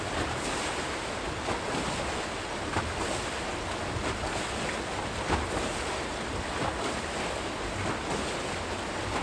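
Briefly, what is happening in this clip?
Water rushing and churning as it pours out of the foot of a turning Archimedes-screw hydroelectric turbine, a steady noise with irregular louder splashes.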